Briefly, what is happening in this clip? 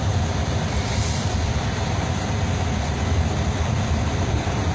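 Truck engine running with steady rumble and road noise, heard from inside the cab as it moves off.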